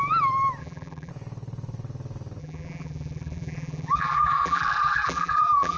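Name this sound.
fireworks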